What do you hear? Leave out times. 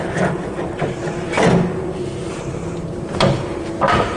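A baking tray going into a hot wall oven: scattered clicks and knocks of the tray and door.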